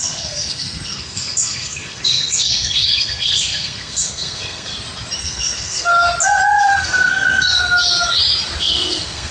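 Small birds chirping and twittering, with a rooster crowing once, a drawn-out call of about two seconds, a little past the middle.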